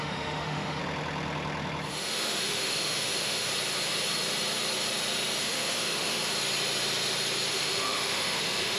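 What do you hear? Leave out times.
Wood-Mizer LT15 Wide portable band sawmill's engine running steadily.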